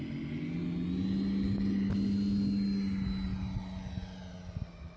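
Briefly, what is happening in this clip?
Radio-controlled P-47 model aircraft with a MrRCSound 4.1 onboard sound system playing a simulated aircraft piston engine through its speaker, over the plane's own propeller noise.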